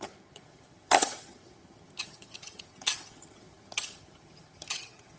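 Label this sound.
footsteps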